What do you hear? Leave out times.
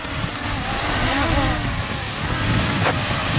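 Quadcopter drone buzzing overhead, its motor whine wavering up and down in pitch.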